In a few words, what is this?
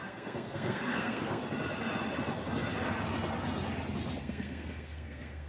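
train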